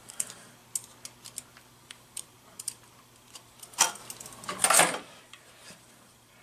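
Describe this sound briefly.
Light, irregular metallic clicks and taps of locking pliers and a small wire connector being worked onto the ignition stator plate of a 1974 Honda XR75 engine.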